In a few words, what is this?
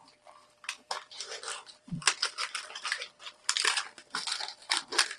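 paper packaging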